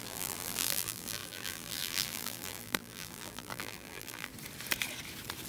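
Plastic wrapper of a packet of cookies crinkling and rustling as it is handled and opened, with two sharp clicks, about two and a half and four and a half seconds in.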